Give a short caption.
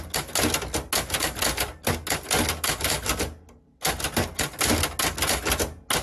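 Manual Hangul typewriter typing, with typebars striking the paper on the platen in quick runs of clicks.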